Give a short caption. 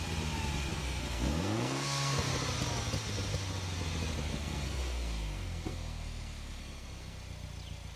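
Peugeot 308 GTI's 1.6 THP turbocharged four-cylinder engine, heard at the twin exhaust tailpipes, revved while parked. It idles.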